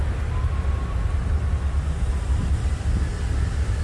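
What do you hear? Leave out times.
Steady low rumble of car and truck engines and road noise from a slow-moving line of vehicles.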